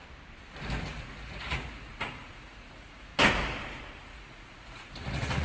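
Slatted roller lid on a pickup bed rattling as it rolls open, then a single sharp clack about three seconds in. It then rolls shut again with the same rattle and latches with a click near the end.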